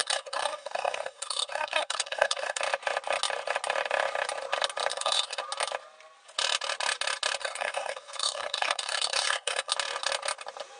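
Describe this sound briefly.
Kitchen knife rapidly chopping cabbage fine on a wooden cutting board: quick, dense knocks with a crunch, broken by a few short pauses.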